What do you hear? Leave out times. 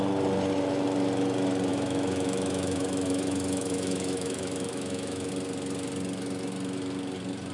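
A steady small-motor drone, like a lawn mower running at a distance, with a constant pitch.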